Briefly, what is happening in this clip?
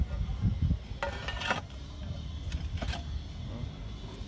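Tile pieces being handled and set upright, with a few short knocks and scrapes over a steady low rumble.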